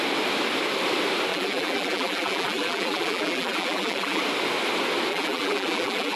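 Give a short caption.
The Saale river in flood pouring over a weir: a loud, steady rush of churning water.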